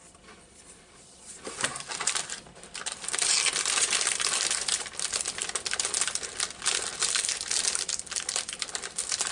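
A shiny plastic snack wrapper crinkling and crackling in the hands as it is handled and folded. The sound starts about one and a half seconds in and then goes on steadily.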